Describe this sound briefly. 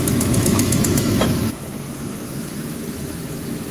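Chicken skewers sizzling on a hot stovetop grill pan, over a steady low rumble.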